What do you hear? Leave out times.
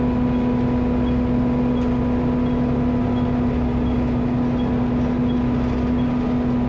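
Alexander ALX400 double-decker bus's engine running steadily under way, a loud engine roar heard from the back seats of the lower deck.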